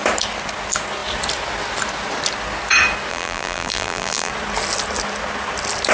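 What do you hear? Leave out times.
A person chewing rice with wet mouth clicks and smacks while fingers squish and mix rice on a plastic plate. A few sharper smacks stand out.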